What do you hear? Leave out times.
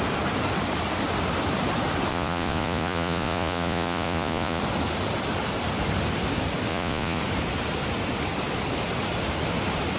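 Rain-swollen creek rushing steadily through rapids, its floodwater running high after heavy rainfall.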